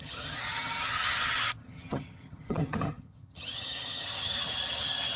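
Cordless drill driving screws into old wooden boards in two runs: the motor whine rises as it speeds up in the first run and starts to slow near the end of the second. A couple of sharp knocks come between the runs. The drill's battery is nearly flat.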